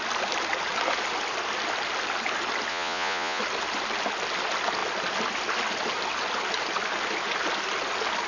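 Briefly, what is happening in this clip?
Shallow stream running over rocks and pebbles: a steady, even rush of water.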